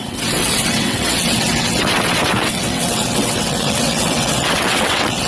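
Dense, continuous noise of many New Year firecrackers going off together, a loud unbroken din in which no single bang stands out.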